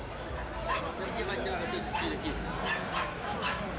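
Several people talking at once: a hubbub of market chatter, with no single voice standing out.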